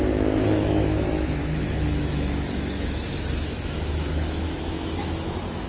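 Diesel locomotive engine running as the train rolls slowly in to stop. A steady low rumble carries a pitched engine drone in the first second or two, then the sound eases off gradually.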